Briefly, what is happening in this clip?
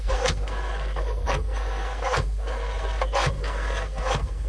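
Desk telephone being dialled.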